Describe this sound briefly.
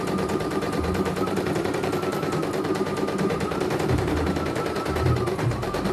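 Computerized embroidery machine running, its needle mechanism rattling rapidly and evenly over a steady motor hum and a faint whine that wavers in pitch.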